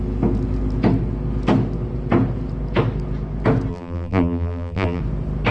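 Regular sharp knocks, about three every two seconds, over a steady engine hum.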